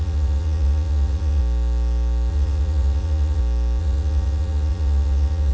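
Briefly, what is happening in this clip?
Steady electrical mains hum with a buzz of its overtones and faint hiss, unchanging throughout; no other sound is on the track of this silent film.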